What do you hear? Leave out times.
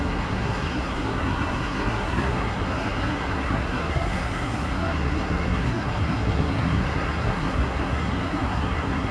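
Double-stack container freight train rolling past at a distance: a steady rumble of wheels on rail.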